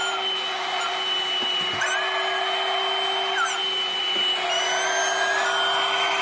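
Bagless vacuum cleaner running steadily: a motor hum with a steady high whine over the rush of air, and short whistles that slide in pitch now and then.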